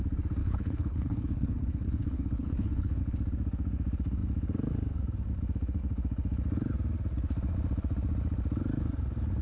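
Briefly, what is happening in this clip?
Dirt bike engine running as the bike is ridden along a dirt trail.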